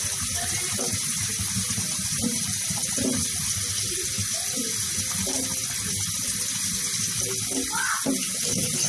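Soaking water draining out of an upturned plastic bottle of cracked green olives into a stainless steel sink, a steady pouring that stops near the end. It is the first draining of the olives' water, part of curing them.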